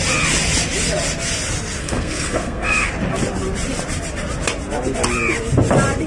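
A large knife scraping and cutting through a seer fish on a wooden chopping block, with a sharp knock of the blade on the block near the end. Crows caw three times over it.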